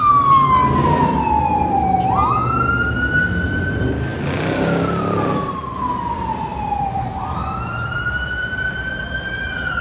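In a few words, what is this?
siren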